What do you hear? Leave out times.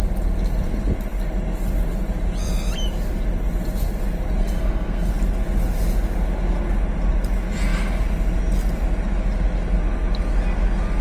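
A vehicle engine running steadily, heard from inside the vehicle as a low rumble.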